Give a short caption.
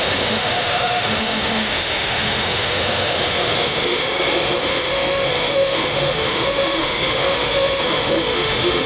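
Belt-driven wood lathe running with a steady hum and a few light knocks as a snooker cue shaft spins.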